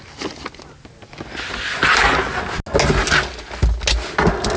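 Rummaging in a cardboard fibre shipping barrel: rustling of packed items, then a few knocks and thuds as the drum is tipped onto its side and reached into.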